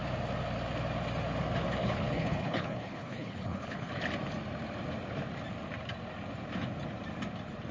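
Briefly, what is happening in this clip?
Large John Deere diesel tractor engine running steadily as it pulls gravity grain wagons past, growing louder as it nears.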